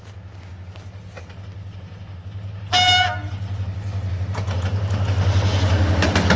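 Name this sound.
passenger train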